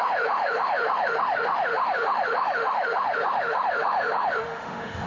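Emergency-vehicle siren in a fast yelp, its pitch rising and falling about four times a second, cutting off shortly before the end.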